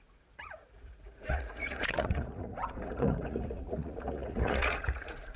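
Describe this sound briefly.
Water splashing and churning as a sea kayak capsizes and the paddler sweeps the paddle to roll back up in a butterfly roll. The sound is partly heard with the bow-mounted camera underwater.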